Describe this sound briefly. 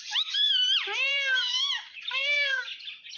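Indian ringneck parakeet calling.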